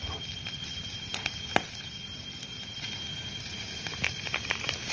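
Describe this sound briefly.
Charcoal embers crackling under catfish grilling on bamboo skewers: scattered sharp pops over a steady hiss.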